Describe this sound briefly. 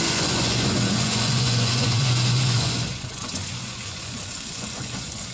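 Nissan Patrol Y60's TD42 4.2-litre straight-six diesel working hard as the truck climbs a steep slope.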